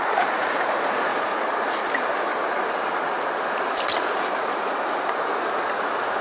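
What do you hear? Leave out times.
Steady rush of a flowing stream, with a few sharp small clicks of tackle handled while a hooked cherry salmon is unhooked in a landing net.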